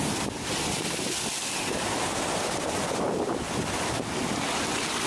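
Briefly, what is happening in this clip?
Ocean surf surging into a narrow lava-rock inlet and foaming over the rocks, a steady wash of water, with wind buffeting the microphone.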